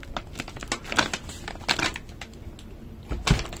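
Crinkling and rustling of fireworks packaging being handled, as a run of irregular small clicks, with a couple of dull knocks near the end.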